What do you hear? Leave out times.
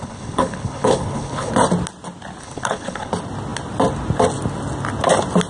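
Cockatiel biting and tearing at cardboard with its beak: irregular sharp crunches and clicks.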